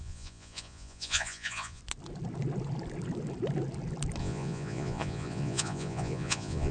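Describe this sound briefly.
Scattered clicks and a short crackle.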